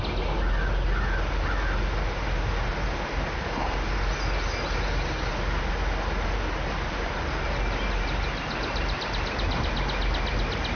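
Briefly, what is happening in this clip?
Outdoor background by a creek: a steady low rumble with scattered bird calls.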